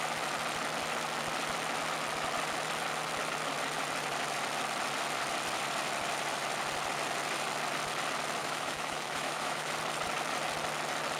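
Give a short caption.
Rolls-Royce Merlin supercharged V12 aero engine running at a steady speed and turning its propeller: a loud, even drone with no revving up or down.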